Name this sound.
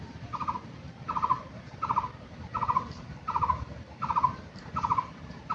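bird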